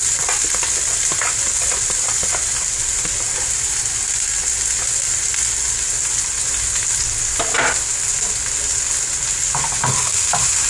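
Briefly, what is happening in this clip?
Diced red onion, garlic and ginger sizzling in hot oil in a nonstick frying pan, a steady high hiss, with a wooden spatula clicking and scraping against the pan as it stirs.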